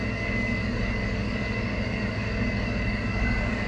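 Steady machine hum with a constant high, thin whine, unchanging throughout.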